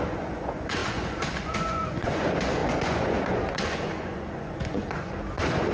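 Firework mortars going off: about ten sharp bangs at irregular intervals, each trailing an echo.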